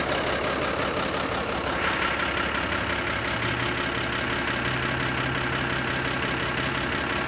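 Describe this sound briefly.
Cummins NHC-250 inline-six diesel of a 1963 Diamond T 931 CN cabover idling steadily.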